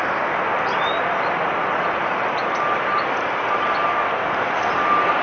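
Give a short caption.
Steady rushing engine noise of a Boeing 787-8 Dreamliner on final approach, slowly growing louder as the airliner comes in to land.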